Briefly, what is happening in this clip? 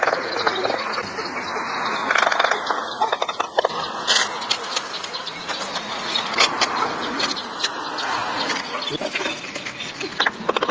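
Bricklaying at a ring of red clay bricks: mortar being scraped and pressed into the joints, heard as several bursts of quick scraping clicks. Birds call in the background.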